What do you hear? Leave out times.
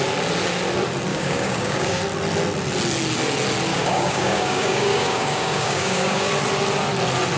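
Engines of several compact demolition derby cars revving hard, their pitch rising and falling as the cars push against each other in the mud.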